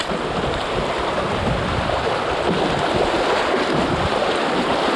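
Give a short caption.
Fast river water rushing and splashing around a canoe running a riffle, heard from on board, with a few short paddle splashes.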